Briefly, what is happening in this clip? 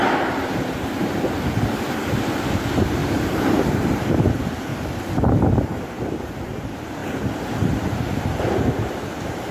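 Typhoon wind gusting through trees with driving rain.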